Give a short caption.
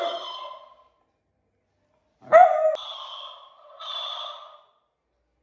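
Beagle puppy barking at a talking cactus toy.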